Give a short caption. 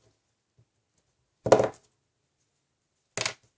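Pencil-and-paper handling sounds on a tabletop: a brief rustle of a hand sweeping across the drawing paper.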